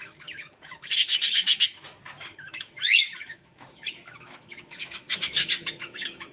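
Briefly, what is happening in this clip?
Caged budgerigars and lovebirds chirping and chattering on and off.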